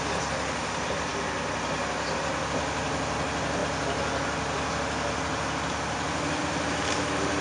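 Steady engine hum and road noise heard from inside the cabin of a moving road vehicle.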